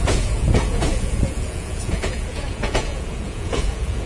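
Wheels of a moving passenger train clacking irregularly over rail joints and points, over a steady low rumble of the running coach.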